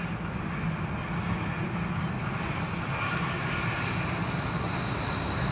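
Electric locomotive hauling a freight train on approach: a steady drone that grows a little louder, with a thin high whine that fades out near the end.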